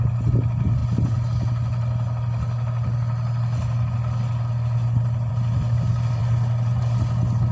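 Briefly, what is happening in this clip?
Tracked rice combine harvester's engine running steadily as the machine travels along a dirt track.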